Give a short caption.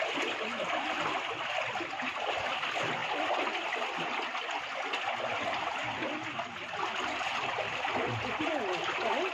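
Steady rushing of water pouring through a narrow concrete channel.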